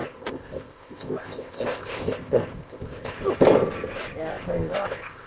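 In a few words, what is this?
voices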